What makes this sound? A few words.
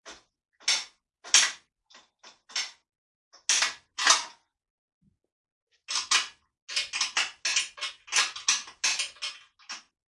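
handling noise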